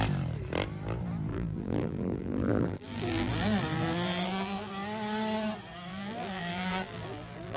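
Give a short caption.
Motocross bike engines revving hard on a dirt track. The pitch climbs and falls over and over as the throttle is opened and shut and the gears change, with brief dips where a rider rolls off.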